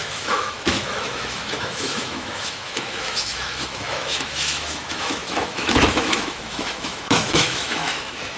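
Grappling on training mats: bodies and hands hitting the mat in a few sharp slaps, the loudest about five and a half seconds in and then two more in quick succession a second later.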